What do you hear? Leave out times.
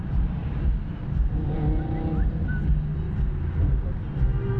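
BMW M5 E60's 5.0-litre V10, fitted with Dinan throttles, airbox and stage 2 ECU, running loudly under way, heard from inside the cabin over road rumble.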